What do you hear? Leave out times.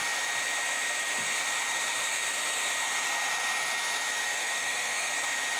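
Handheld hair dryer running steadily, a loud even rush of air with a thin steady whine from its motor and fan.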